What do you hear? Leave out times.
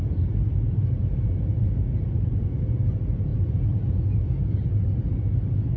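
Airliner noise heard inside the cabin during the landing roll: a loud, steady rumble of engines and wheels on the runway.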